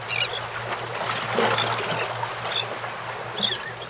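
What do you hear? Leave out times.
Birds calling in short, repeated calls over a steady background hiss and a low hum.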